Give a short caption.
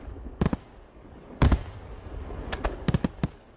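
Aerial fireworks shells bursting in a dense display.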